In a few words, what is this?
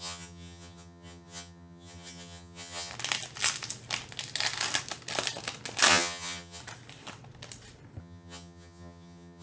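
foil wrapper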